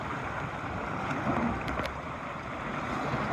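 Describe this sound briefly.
Steady rushing of water through a shallow rocky rapid.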